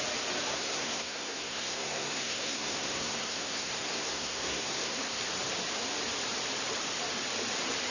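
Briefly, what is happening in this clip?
Waterfall rushing: a steady, loud wash of falling water.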